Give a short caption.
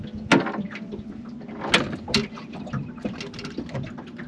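A few sharp knocks and clatters, about five spread irregularly, over a steady low hum, typical of gear and a landed fish being handled in a small boat.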